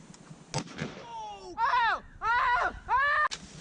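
A single .30-06 rifle shot, a sharp crack just under a second in, followed by about two seconds of excited whooping voices in four rising-and-falling calls, and two sharp clacks near the end.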